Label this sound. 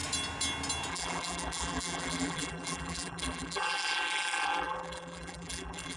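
crossing bell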